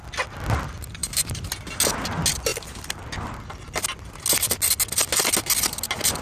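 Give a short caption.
Metal clinks, knocks and scrapes of a wheel-stand frame and its rollers being handled and fitted together during assembly.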